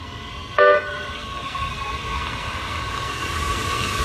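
Nishitetsu 3000 series electric train giving one short horn toot about half a second in, then pulling out of the station, its steady motor whine and running noise growing louder as it picks up speed.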